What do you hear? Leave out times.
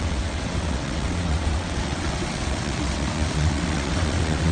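Khlong Saen Saep canal commuter boat approaching, its diesel engine's drone growing steadily louder as it draws near.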